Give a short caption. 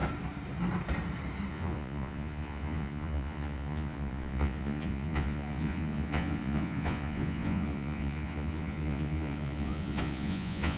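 A train of passenger coaches rolling past at low speed.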